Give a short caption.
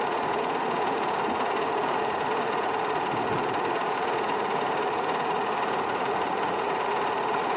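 8mm film projector running, a steady mechanical whir with no change in speed or level.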